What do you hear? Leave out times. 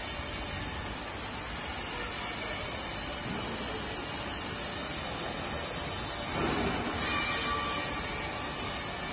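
Steady factory-floor machinery noise: a continuous mechanical rumble and hiss with faint steady whines.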